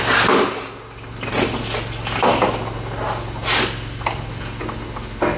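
Scattered knocks and clatter as a mechanic gets onto a creeper and works under the rear of a truck, over a steady low hum.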